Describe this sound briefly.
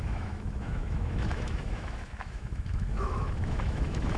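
Mountain bike descending a rocky dirt trail, heard from a helmet camera: wind buffeting the microphone in a steady rumble, with rapid rattles and knocks as the tyres hit rocks and ruts.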